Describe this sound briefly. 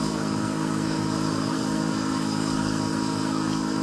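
Aquarium air pump humming steadily, a constant droning motor note. A rapid, high pulsing comes and goes over it.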